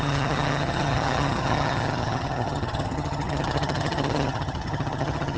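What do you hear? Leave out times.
Kawasaki KLR 650's single-cylinder four-stroke engine running under way, its pitch rising and falling with the throttle over a steady low rumble.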